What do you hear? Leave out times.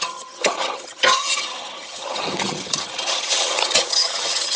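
Small hand pick chopping and scraping into stony soil under a boulder.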